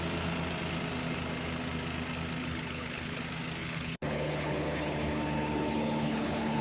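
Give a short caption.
John Deere mowers running.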